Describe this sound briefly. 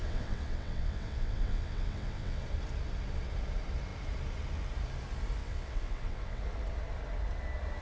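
Road and engine noise of a car driving in city traffic, heard from inside the cabin.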